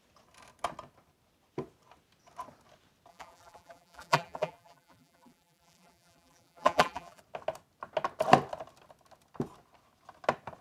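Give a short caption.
Irregular clicks, knocks and light scrapes as the Creality Ender 3 V2's power supply unit and its housing are handled and pushed against the printer frame to line up the mounting holes.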